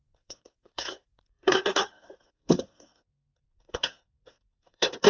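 Lego minifigures and pieces clicking and clinking against a glass tabletop, in short irregular clusters of sharp taps.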